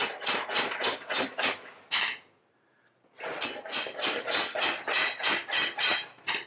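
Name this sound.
hammer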